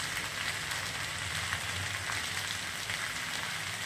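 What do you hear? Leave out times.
Fried cauliflower pieces, onion and capsicum sizzling in a hot stainless steel kadai while being stirred with a metal ladle, which scrapes and clicks against the pan now and then.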